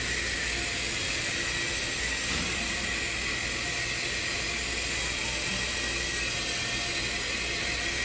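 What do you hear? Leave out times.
Steady hiss of a welding arc laying a weld on a large steel pipe, over a continuous low machine hum.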